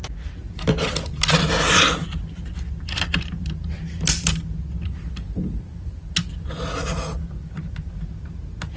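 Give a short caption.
Handling noises from a Logitech K380 Bluetooth keyboard being switched on and set up: two short rustling scrapes and a few small clicks.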